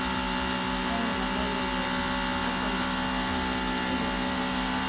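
Electric pressure washer running with a steady hum from its motor and pump as it sprays water onto a concrete floor.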